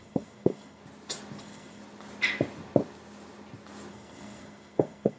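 Dry-erase marker writing on a whiteboard, faint: soft scratchy strokes and light taps as each letter is made.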